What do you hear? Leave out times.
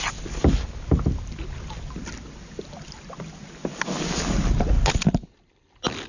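Water lapping against a low layout boat with wind on the microphone.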